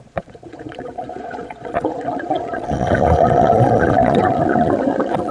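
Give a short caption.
Underwater sound heard through a camera housing.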